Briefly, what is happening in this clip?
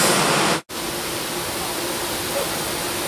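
Steady rush of wind and water on the open deck of a passenger ship under way, with a low machinery hum. It is louder.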